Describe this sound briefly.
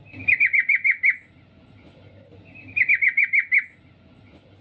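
Female yellow-vented bulbul (trucukan) giving its 'cuk cuk' call to a male.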